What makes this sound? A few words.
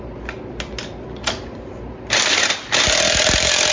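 impact wrench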